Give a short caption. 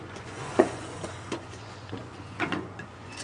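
Stainless steel pot holding cut pineapple chunks being handled, with scattered knocks and clinks of fruit and metal.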